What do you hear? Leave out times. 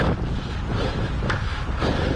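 Wind rushing over the microphone of a bike-mounted camera while a road bike rides along, with tyre and road noise underneath.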